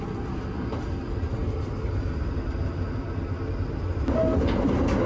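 Running noise of a Japanese commuter train heard from inside the car: a steady low rumble that gets louder about four seconds in, with a few short high-pitched tones and clicks near the end.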